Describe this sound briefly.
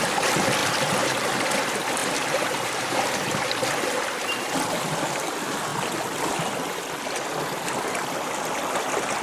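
Running water, a steady rushing stream sound.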